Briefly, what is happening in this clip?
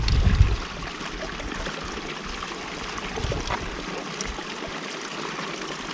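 Water running from a PVC pipe into a homemade hydrocyclone bowl made from an old Weber, swirling and draining through its centre outlet in a steady trickling rush.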